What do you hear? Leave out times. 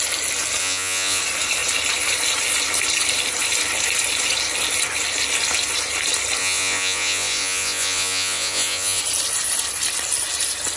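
Bacon strips frying in a stainless steel pan: a steady sizzle full of tiny crackles, with a few louder pops of spitting fat.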